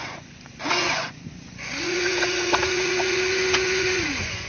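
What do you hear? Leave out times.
Huina radio-controlled toy excavator's small electric motors whining as it works its arm and bucket into the dirt. The whine holds one pitch, stops and starts again several times, and sags briefly in pitch now and then as the motors take the load.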